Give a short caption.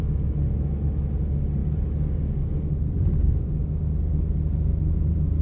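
Car driving, heard from inside the cabin.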